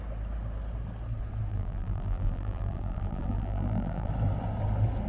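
Motorboat engine running steadily under way, growing gradually louder, with a rush of water.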